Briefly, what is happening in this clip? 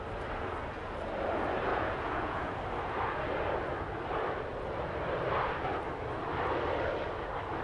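The CFM56 turbofan engines of a Boeing 737-800 airliner on final approach. They make a steady rushing jet roar that swells and eases in waves.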